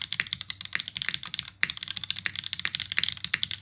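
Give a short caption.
Continuous fast typing on a top-mounted mechanical keyboard with linear Cherry MX Black switches, diamond-polished and lubed, in an aluminium plate with no dampening, under GMK keycaps. Keystrokes run densely.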